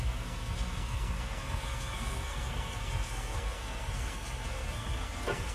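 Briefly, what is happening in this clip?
Duramax 6.6-litre V8 turbo diesel idling, a steady low rumble heard inside the truck's cab.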